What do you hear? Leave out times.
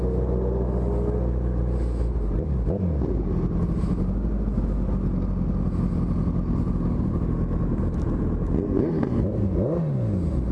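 Sport motorcycle engine heard from the rider's seat, running steadily at low speed.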